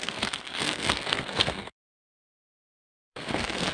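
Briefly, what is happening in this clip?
Dense crackling, crinkling noise made of many tiny clicks, in three stretches with dead silence between them.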